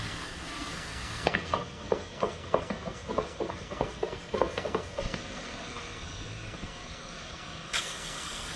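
Water spraying from a hose onto a scooter, then a run of quick rhythmic strokes, about three a second, as a hand-pump pressure sprayer is pumped up. Near the end comes the hiss of the pressurised sprayer misting foam.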